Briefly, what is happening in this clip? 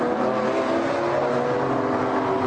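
Several V6 modified oval race cars lapping together under power. Their engine notes overlap and rise and fall slightly as they accelerate through the bends and pass.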